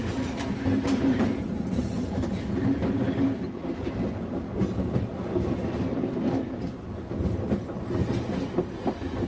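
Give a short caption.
Steam train of Union Pacific 844, a 4-8-4 locomotive and its cars, rolling directly over the microphone: a loud, steady rumble of wheels and undercarriage with a constant run of clicks and clanks from the wheels on the rails.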